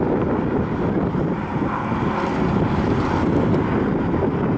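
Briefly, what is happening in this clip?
Wind buffeting the camera's built-in microphone: a steady, rumbling noise that swells and eases a little.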